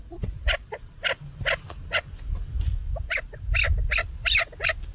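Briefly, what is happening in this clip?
Chukar partridge calling.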